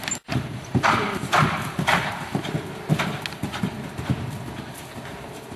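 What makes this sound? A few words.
horse hooves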